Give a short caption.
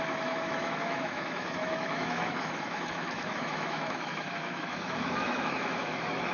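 JCB backhoe loader's diesel engine running and revving as the machine manoeuvres and lowers its raised front bucket. A thin whine slowly wavers up and down in pitch over the engine noise.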